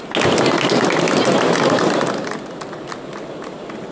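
Brief, scattered applause from a small audience, starting about a third of a second in and dying away after about two seconds, as the talk ends.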